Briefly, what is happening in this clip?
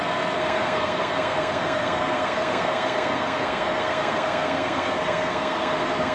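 1941 Axelson gearhead lathe running under power while a high-speed steel tool takes a finishing cut on a small-diameter free-machining steel part.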